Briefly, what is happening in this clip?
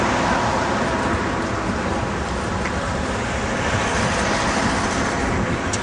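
Steady road traffic noise, with cars driving past on the road.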